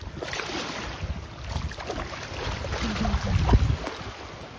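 Wind rumbling on the microphone over shallow water lapping at the shoreline, the gusts strongest about three and a half seconds in.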